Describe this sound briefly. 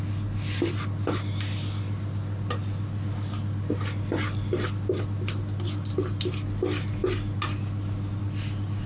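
Spatula scraping thick cake batter out of a metal mixing bowl into a lined baking pan: scattered faint scrapes and taps over a low steady hum.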